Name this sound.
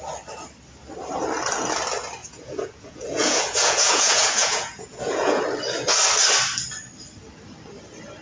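paintbrush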